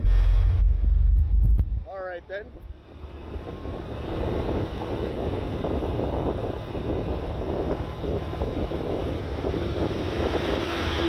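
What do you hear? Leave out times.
Wind and road rush from a moving motorbike.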